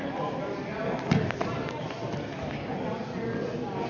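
Indistinct chatter of spectators' voices in a gym, with a single thump about one and a half seconds in.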